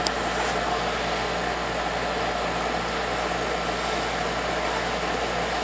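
Steady background hiss with a faint low hum, as from a fan or room ventilation picked up by a phone microphone. One sharp click comes about a third of a second in.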